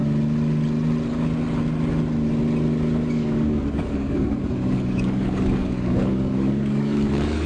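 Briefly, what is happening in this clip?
Vehicle engine heard from inside the cab while driving a rough mountain dirt road, its pitch rising and falling as the revs change.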